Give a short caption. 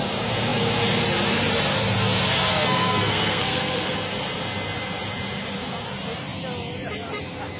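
A column of PT-91M Pendekar main battle tanks driving past one after another.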